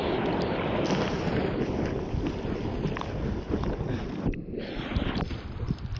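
Sea water rushing and splashing around a board-mounted action camera as a bodyboarder paddles hard for a wave, with wind buffeting the microphone. About two-thirds of the way through the sound goes briefly muffled as the camera dips under water, followed by sharp splashes.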